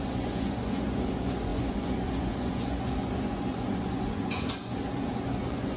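Steady hum of running machinery, with a light metallic clink about four and a half seconds in as a small punched sheet-metal part is set down on the steel sheet.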